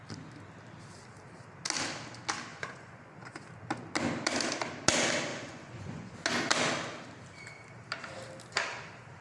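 A plastic chocolate mould being knocked face-down on a counter to release the set chocolates: about ten sharp knocks at uneven intervals, starting about one and a half seconds in, each followed by a brief clatter of chocolates dropping onto paper.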